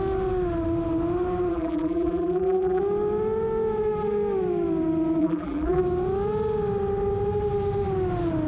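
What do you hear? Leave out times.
FPV racing quadcopter's motors and propellers whining in flight, the pitch rising and falling over and over with the throttle, with wind rumble underneath.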